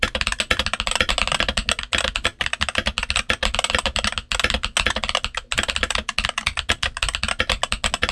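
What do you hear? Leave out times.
Steady fast typing on a Redragon K530 mechanical keyboard fitted with MMD Princess tactile switches and OEM-profile double-shot ABS keycaps, dampened with the tempest mod, switch pads and case felt.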